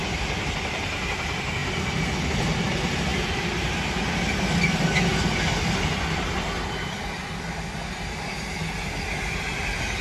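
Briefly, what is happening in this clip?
Intermodal container train passing, hauled by a Freightliner Class 70 diesel locomotive.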